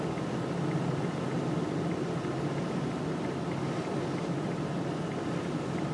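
Steady room tone of a lecture room: a low ventilation hum under an even hiss, with no distinct events.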